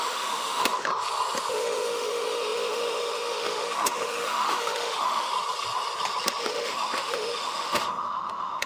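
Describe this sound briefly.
Small electric motors and gearboxes of radio-controlled construction toys running steadily with a whine: an RC dump truck driving and raising its tipper bed, and an RC tracked loader moving. Scattered sharp clicks and short steady tones come and go over it.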